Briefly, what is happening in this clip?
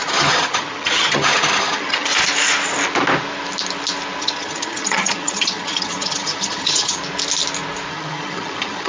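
Handling noise from a multi-tip universal USB charger cable: its small plastic and metal plug tips click and rattle against each other and the wooden desk.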